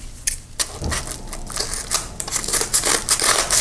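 Scissors cutting open a padded paper mailer envelope: a quick run of sharp snips that goes on steadily.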